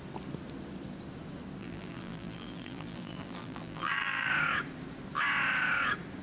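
A bird calling three times, starting about halfway through, each call a loud drawn-out note under a second long with about half a second between calls.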